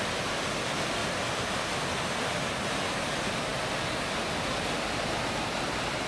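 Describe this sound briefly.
Steady rush of a waterfall and rapids pouring over rocks.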